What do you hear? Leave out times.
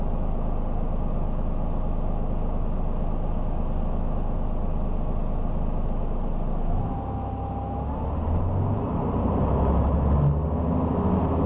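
The diesel engine and drivetrain of a 1992 MAN SL 202 city bus running under way, heard from inside the bus.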